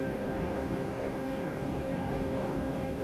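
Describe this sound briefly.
Steady drone of a ship's running machinery, with a constant hum tone over a low rumble.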